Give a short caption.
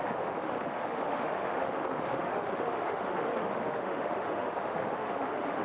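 Steady rushing noise of a car driving along, the wind and road noise of the moving vehicle.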